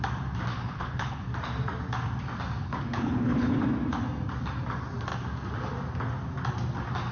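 A table tennis ball being hit back and forth in a practice rally: a run of sharp clicks off the paddles and the table, about two to three a second.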